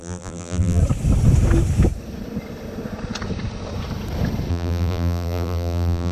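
Giant Anthem mountain bike being ridden on a trail: tyre and trail rumble with wind buffeting the chest-mounted camera's microphone, loudest for about a second around a second in, with scattered small rattles.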